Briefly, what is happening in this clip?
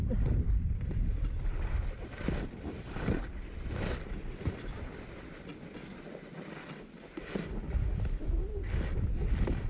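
Wind buffeting the helmet-mounted GoPro's microphone during a downhill ski run, a loud low rumble mixed with the hiss and scrape of skis on snow.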